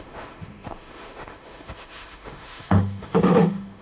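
Hands working at the opening of a snow-covered well shaft: faint scrapes and light knocks, then a sharp knock near the end followed by a short, louder clatter with a low ringing hum, as the well is cleared of ice.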